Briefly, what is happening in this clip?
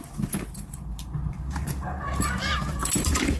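A few sharp clicks and knocks with light rustling as a pet Eurasian eagle-owl shifts about on a windowsill, holding a plush toy in its beak and its leather jesses moving with it.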